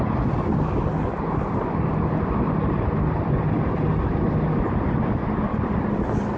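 CN GP38-2W and GP38-2 diesel locomotives running steadily at low speed, a constant engine drone with a low hum.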